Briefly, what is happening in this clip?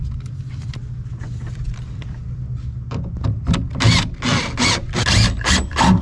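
A hand driver turning the screw that holds a plastic speaker adapter ring to a van's door panel.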